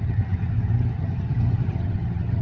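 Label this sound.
diesel locomotive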